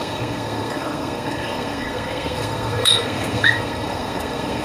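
A single sharp clink against the glass mixing bowl about two and a half seconds in, with a brief ringing, followed by a fainter clink. Beneath it is a low steady background hum.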